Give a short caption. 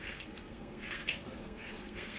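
Scissors snipping hair: about two dozen short, crisp snips at an uneven pace, some in quick pairs, over a faint steady hum.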